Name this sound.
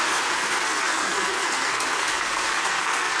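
audience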